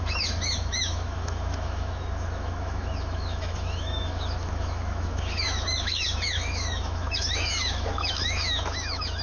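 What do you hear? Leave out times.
Green parakeets calling.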